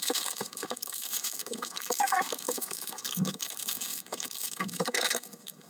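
Plastic binder pocket pages rustling and crinkling as photocards and pages are handled, a quick, uneven run of small crackles and clicks.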